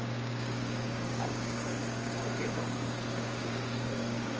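Steady low mechanical hum with a fainter higher tone, unchanging throughout.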